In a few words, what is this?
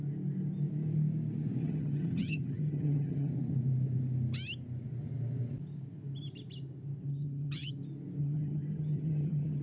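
canary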